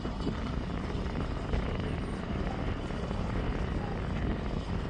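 Steady low rumble of a brush truck's engine running as it creeps along the burn line.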